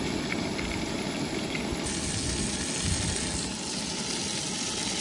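Sitka blacktail deer tenderloins sizzling in oil in a frying pan on a camp stove: a steady sizzle, its tone shifting slightly about two seconds in.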